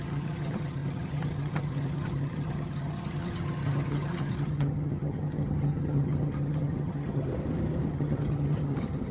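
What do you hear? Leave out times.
Miniature railway train running along its narrow-gauge track, with a steady, loud engine drone from the small locomotive hauling the carriages.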